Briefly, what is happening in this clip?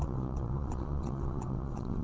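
Steady low road and engine noise of a car driving.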